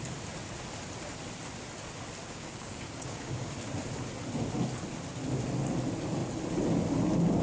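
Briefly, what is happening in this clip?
Thunder rumbling over steady rain falling on a surface.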